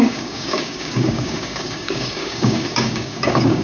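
Wooden spoon stirring sweetcorn, peas and mushrooms frying in an aluminium pot: a faint sizzle with a few short scrapes and knocks of the spoon against the pot.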